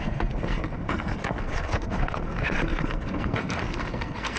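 Irregular sharp cracks and pops of New Year's Eve firecrackers going off around the area, several a second and of varying loudness, with a few louder bangs about midway and near the end.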